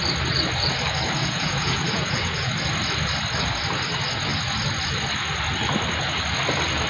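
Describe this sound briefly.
Insects chirping steadily and fairly faintly: a fast, high, pulsing trill, with a slower, even run of high chirps beneath it.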